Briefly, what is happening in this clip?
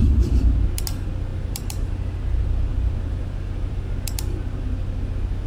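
Computer mouse button clicks, about eight sharp single clicks and close pairs spread irregularly, over a low steady hum.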